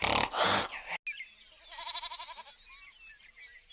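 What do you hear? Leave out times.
Animal calls.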